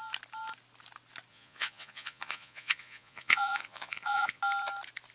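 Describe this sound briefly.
Phone keypad being dialed.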